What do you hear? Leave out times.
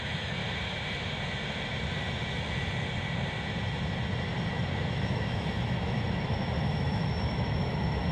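English Electric Lightning F6's twin Rolls-Royce Avon turbojets running as the jet taxies: a steady high whine over a low rumble.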